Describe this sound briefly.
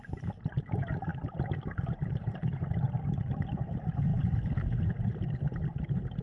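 Scuba breathing through a regulator, heard underwater.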